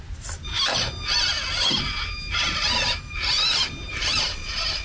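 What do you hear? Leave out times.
Axial SCX24 1/24-scale RC crawler's small electric motor and gearbox whining, the pitch rising and falling as the throttle is worked, with sharp clicks and knocks from the tyres and chassis on flagstone slabs.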